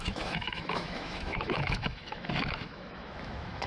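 Pressure-treated wooden boards knocking and clattering against each other as they are set down and pushed together, with several sharp knocks spread across a few seconds.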